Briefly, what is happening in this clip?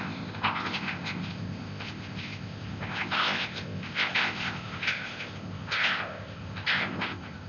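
Hitachi EX200 hydraulic excavator's diesel engine running steadily as its bucket tears into a wood-frame house wall, with repeated bursts of wood cracking and splintering.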